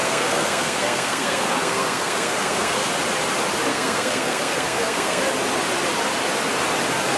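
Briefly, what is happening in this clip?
Waterfall in a rock gorge rushing steadily: a dense, even wash of falling water with no breaks.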